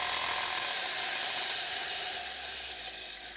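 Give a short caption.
Two-stroke shifter kart engine running at speed, heard onboard as a dense, buzzy rasp.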